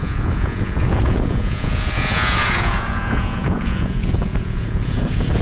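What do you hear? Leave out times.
Small motorcycles running around a cone course, their engines heard under heavy wind rumble on the microphone.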